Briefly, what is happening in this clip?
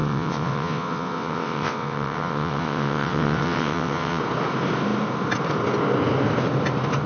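A steady mechanical running noise throughout, with a few light metal clicks as steel side panels and bolts are handled on a generator radiator.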